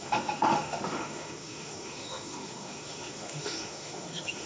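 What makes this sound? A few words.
animal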